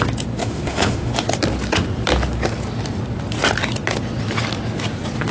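Glossy trading cards being flipped through by hand in a stack: faint, irregular clicks and slides of card on card, the strongest about a second in and a little before four seconds.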